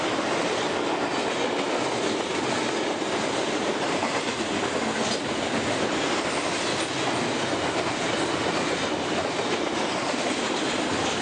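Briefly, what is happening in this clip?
Double-stack intermodal container freight train passing close by.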